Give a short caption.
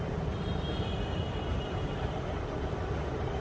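Metal lathe running steadily while its threading tool cuts a thread on a steel shaft.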